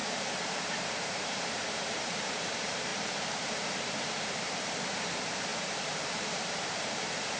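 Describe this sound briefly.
Flash-flood water rushing steadily through a desert wash, an even continuous noise of fast-moving muddy water.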